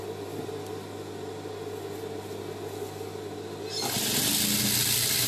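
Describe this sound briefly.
Industrial sewing machine's motor humming steadily.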